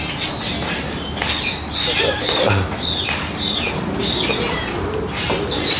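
Many short, high chirping calls and twitters, overlapping throughout, with one sharp click about two and a half seconds in.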